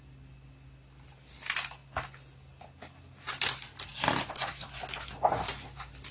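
Paper pages of a hardback picture book rustling as they are handled and turned: a brief rustle about two seconds in, then a longer run of rustling and flapping.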